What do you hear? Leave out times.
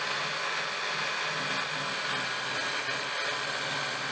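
Corded electric drill running steadily with a sisal buffing wheel charged with green polishing compound, buffing a brass height-adjuster knob.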